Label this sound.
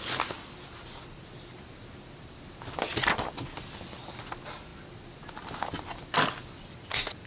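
plastic wrapping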